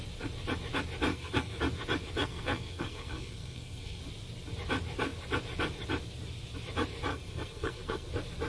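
A dog panting softly and rapidly, about four or five breaths a second, in runs of a few seconds with short pauses between them.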